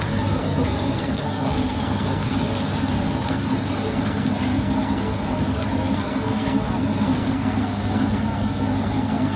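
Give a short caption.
Chicken sizzling as it grills over charcoal, over a steady low hum, with a few scattered clicks.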